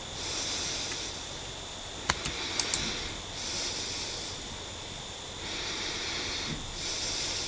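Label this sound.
breathing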